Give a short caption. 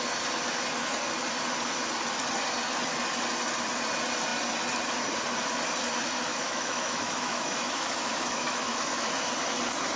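Tractor engine running steadily under load while its rear-mounted drive harrow churns through a flooded rice paddy, puddling the mud. An even mechanical din with faint steady whining tones in it.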